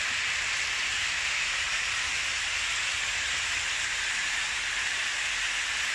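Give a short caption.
Märklin H0 model trains running on the track: a steady rolling hiss and rumble of wheels and small electric motors.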